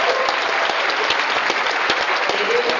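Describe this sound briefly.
Large theatre audience applauding, dense steady clapping with a few voices calling out over it.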